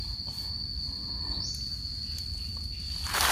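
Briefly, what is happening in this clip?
An insect's steady, high, single-pitched trill in the forest.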